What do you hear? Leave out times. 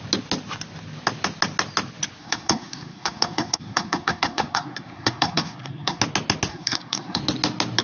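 Hand hammer striking a red-hot bar on an anvil.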